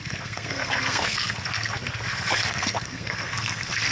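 Shallow muddy pond water splashing and sloshing as people wade and handle fish, with many small irregular splashes and a steady low rumble underneath.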